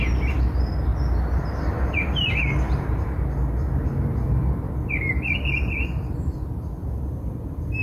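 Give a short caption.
A bird chirping.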